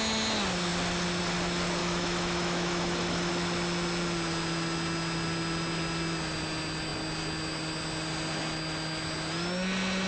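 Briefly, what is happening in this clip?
Electric motor and propeller of an RC FPV plane, heard through its onboard camera.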